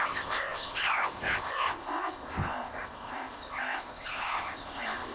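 Newborn Golden Retriever puppies, five days old, whimpering and squeaking: a string of short, high cries, several a second and sometimes overlapping.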